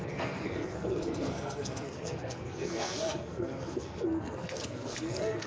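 Domestic pigeons cooing softly, with light clicks and faint murmured voices in the background.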